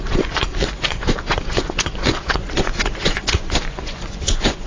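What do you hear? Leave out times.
Close-miked chewing of mulhoe, cold raw fish with crunchy vegetables and somen noodles in a spicy broth, with many small wet clicks and crunches.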